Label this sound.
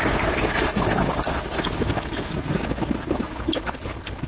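vehicle horn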